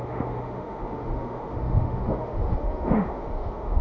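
Wind rumbling on an action camera's microphone over open water, with a brief murmured sound about three seconds in.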